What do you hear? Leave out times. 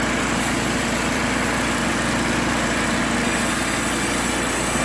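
Norwood HD36 portable bandsaw mill running steadily, its gas engine driving the band blade through a large log.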